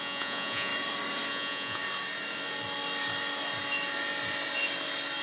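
WLtoys V911 micro RC helicopter in a steady hover, its small electric motors and rotors giving a continuous high whine of several tones that shifts slightly about halfway through.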